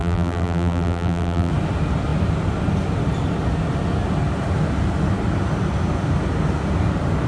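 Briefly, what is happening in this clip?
Mesh-type veneer dryer running: a steady, even machine drone with no rhythm and no change.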